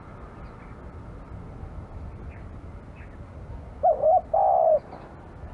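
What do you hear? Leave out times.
Spotted dove cooing.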